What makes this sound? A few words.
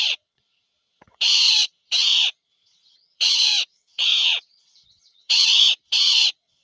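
bird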